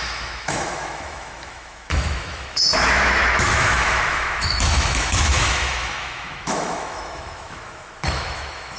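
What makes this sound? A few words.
basketball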